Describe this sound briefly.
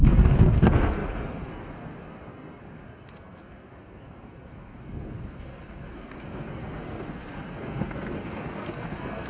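Explosive volcanic eruption.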